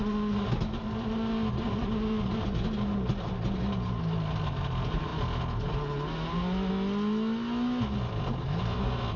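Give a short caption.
Mini John Cooper Works WRC's turbocharged 1.6-litre four-cylinder engine at full rally-stage pace, heard from inside the cabin.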